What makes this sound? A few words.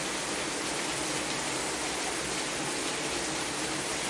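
rain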